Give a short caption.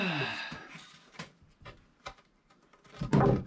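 A man groaning with effort.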